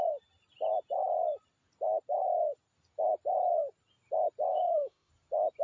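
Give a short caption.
Spotted dove cooing.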